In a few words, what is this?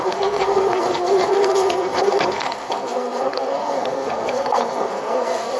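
electric bicycle motor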